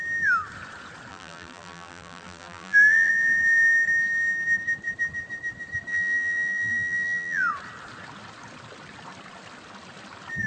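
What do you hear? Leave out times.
Whistle call for luring snakehead fish: four long, high whistles held on a nearly steady pitch.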